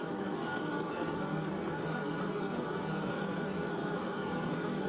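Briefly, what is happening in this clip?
CNC lathe turning a metal workpiece under flood coolant.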